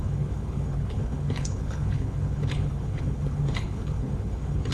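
About half a dozen single computer-keyboard clicks, spaced roughly a second apart, over a low steady hum.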